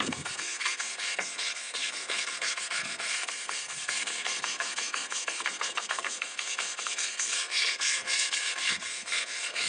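Fine 1500-grit wet sandpaper, wrapped around a sponge, scrubbing a plastic taillight lens in quick, steady strokes. It is cutting the yellowed oxidation off the lens.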